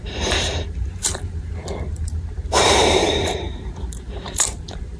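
A woman breathing: a short soft breath about half a second in, then a long sigh about three seconds in, with two brief sharp clicks between and after.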